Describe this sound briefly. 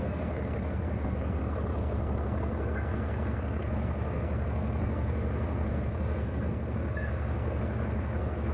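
Mercedes-Benz OM355 straight-six truck diesel engine running steadily at idle on an engine stand, being warmed up. It runs smoothly, which the mechanic describes as good running with no smoke.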